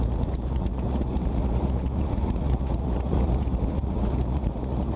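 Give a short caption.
Steady wind rush buffeting the microphone of a camera mounted on a moving motorcycle, with the bike's engine and tyre noise underneath at a constant road speed.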